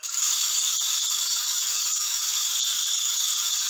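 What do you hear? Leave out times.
Battery-powered mini desktop vacuum switching on with a faint whine that rises in pitch.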